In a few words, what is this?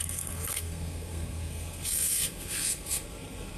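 rooster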